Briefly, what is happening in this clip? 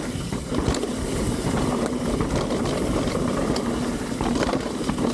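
Mountain bike riding fast down a dirt trail: tyres rolling over the ground with continual rattles and knocks from the bike over bumps.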